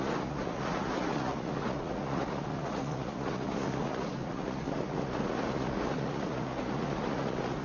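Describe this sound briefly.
Wind rushing over the microphone of a camera mounted on the roof of a moving car, mixed with the car's road noise and turned well down, with a steady low hum underneath.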